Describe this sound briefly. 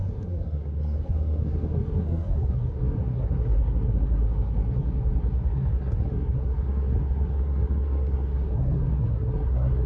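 Car engine and road rumble heard from inside the cabin as the car pulls away and accelerates.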